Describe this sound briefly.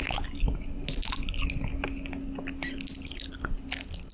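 Close-up wet mouth sounds of ear eating.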